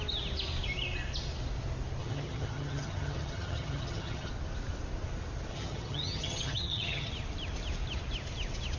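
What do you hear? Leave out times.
Nature ambience: a steady high insect drone.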